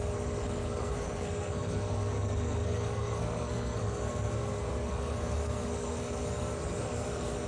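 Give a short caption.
Steady mechanical hum holding several fixed tones.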